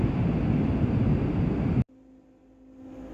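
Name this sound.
subway train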